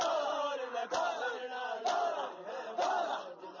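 A crowd of male mourners chanting a lament together while beating their chests (matam) in time, with one sharp slap about every second keeping the rhythm.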